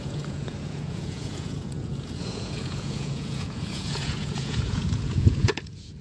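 Wind buffeting the microphone, with a low steady hum underneath. A few sharp knocks near the end as the plastic bucket is handled.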